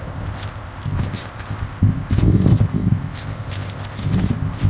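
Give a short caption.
Wind buffeting the microphone in a low, uneven rumble, with scattered rustles and clicks from a dachshund scampering after a plush toy dragged on a fishing line over grass and gravel.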